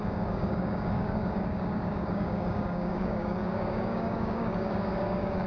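Pixhawk-controlled Phantom quadcopter's motors and propellers humming steadily in flight, picked up by the camera carried on the drone itself, with a strong low hum and a few higher steady tones.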